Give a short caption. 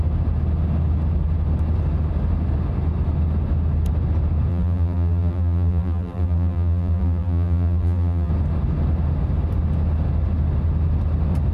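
Airbus A321 cabin noise in flight: the steady low drone of the engines and airflow.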